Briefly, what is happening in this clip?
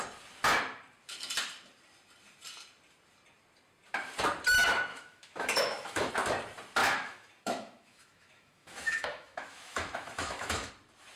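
Wooden floor loom being worked by hand: clusters of sharp wooden knocks and clatter as the beater is pulled against the cloth, the treadles shift the shafts and the boat shuttle passes through the warp.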